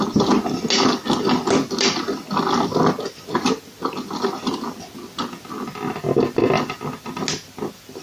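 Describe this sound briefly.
Gear train of a hand-turned model of the Antikythera mechanism, clicking and rattling continuously as it runs the sun and moon pointers around the dial, with a few sharper clicks here and there.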